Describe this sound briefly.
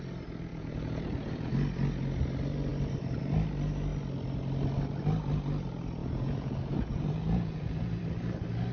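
Wooden boat's engine running steadily under way, a low drone whose pitch shifts slightly now and then, over wind and water rushing past the hull.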